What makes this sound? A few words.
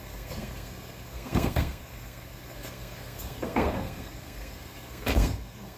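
kitchen knocks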